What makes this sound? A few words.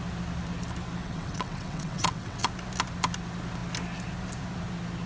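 hand tools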